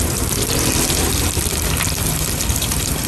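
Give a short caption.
Sliced shallots frying in hot oil in a stainless steel pot, a steady sizzle.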